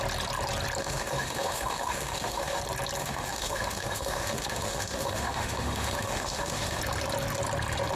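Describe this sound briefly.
Water trickling steadily down a small tabletop cascade fountain, spilling in thin streams from one pot into the next.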